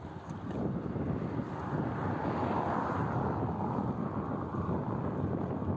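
Wind rumbling on the microphone of a phone carried on a moving bicycle, with a broad rushing noise that swells in the middle and eases off again.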